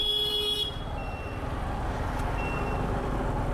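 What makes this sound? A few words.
vehicle horn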